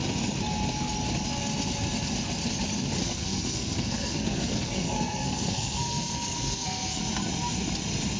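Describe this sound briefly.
Passenger coaches of a train rolling past close by: a steady, loud rumble of wheels on rails, with short, faint squeals from the running gear coming and going.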